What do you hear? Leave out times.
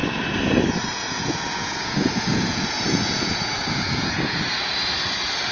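Twin-engine jet airliner's engines whining at the runway end.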